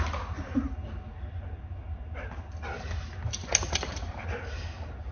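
Border collies jostling close to the microphone, with scattered short huffs and scuffles and a cluster of sharp noises about three and a half seconds in.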